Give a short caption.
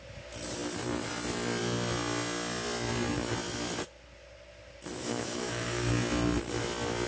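Electric motor-driven grinding wheel grinding a small steel gaff blade in repeated passes.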